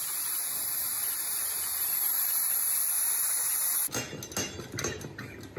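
Steam hissing steadily out of a pressure cooker's vent as the pressure is let off, then cutting off suddenly about three and a half seconds in. After it come a run of sharp metallic clicks and knocks from the cooker's lid and handle being handled.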